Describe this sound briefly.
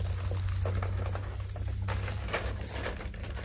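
Rustling and light clattering of gear being handled at the open back of a camper, made up of many small irregular clicks and crinkles, over a steady low hum.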